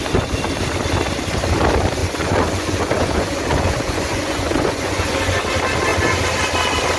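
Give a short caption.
Traffic and road noise while riding through city traffic on wet roads.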